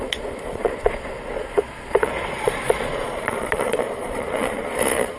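Riding a road bike over rough tarmac: a steady rushing noise with irregular sharp knocks and rattles, a few each second, the loudest about four seconds in.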